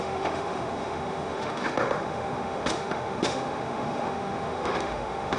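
A plastic measuring cup scooping flour from a plastic tub and knocking against the rim of a glass mixing bowl: a handful of light knocks and clicks, the sharpest about two seconds in, over a steady appliance hum.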